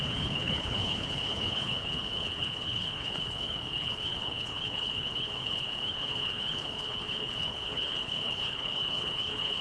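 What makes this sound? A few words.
thunder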